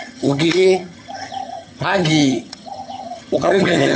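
A dove cooing in the background: a short, faint call repeated about three times, between louder bursts of men's voices.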